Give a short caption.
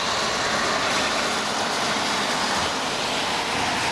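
Traffic on a wet road: a steady hiss of tyres on water that swells each time a car goes by.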